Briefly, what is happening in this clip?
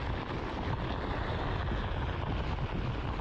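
Onewheel rolling steadily over a gravel desert trail, its tire on the loose surface making a continuous noise, with wind rumbling on the action camera's microphone.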